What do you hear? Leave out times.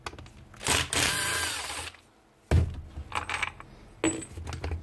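Handling noise from an old blue Ryobi ERT-1150V router being turned over on a workbench: scattered knocks, clicks and thunks of its body and base against the bench.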